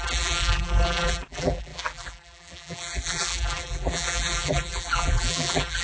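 Rosy-faced lovebird picking at a fleece blanket with its beak: fabric rustling and scattered soft nibbling clicks. A low hum runs under the rustling and stops about a second in.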